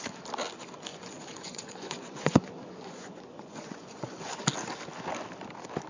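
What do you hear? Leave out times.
Handling noise from fingers gripping and rubbing over a phone's microphone: scattered knocks and scrapes.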